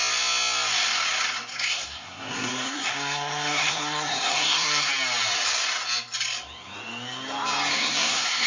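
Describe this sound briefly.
Harbor Freight 4-inch Mighty-Mite mini table saw cutting a scrap FR4 fiberglass circuit board: a harsh grinding rasp over the motor's whine. The whine's pitch sags and recovers again and again as the blade bogs down in the board, which is too tough for it.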